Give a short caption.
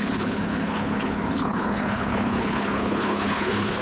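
An engine running steadily at a constant speed, with small shifts in pitch but no revving.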